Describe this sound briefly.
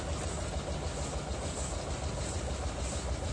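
A steady low rumble that wavers in loudness, with a faint hiss above it: wind on the microphone.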